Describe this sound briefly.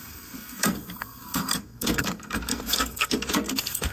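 Plastic clicks and clatter of a TEAC W-350 cassette deck being handled: deck I's door ejects, a cassette is pulled out and pushed into deck II, the door snaps shut and the piano-key transport buttons are pressed.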